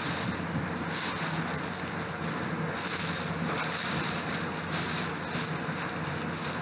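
Thin plastic wrapping crinkling and rustling on and off as a large bagged item is gripped and lifted.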